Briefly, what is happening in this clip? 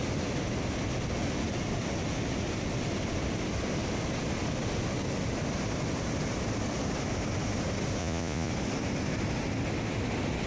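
A mountain stream rushing and splashing down small cascades over boulders, a steady, loud noise of white water.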